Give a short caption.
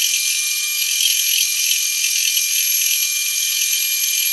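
Round column milling machine running a homemade fly cutter through a facing cut on a Cummins 5.9 cast iron exhaust manifold, milling it flat.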